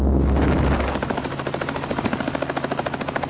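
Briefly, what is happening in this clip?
Light helicopter with a two-bladed main rotor.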